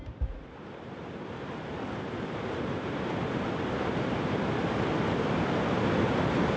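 Steady rushing of whitewater from a flooded class 3 rapid, fading in over the first couple of seconds and then holding steady.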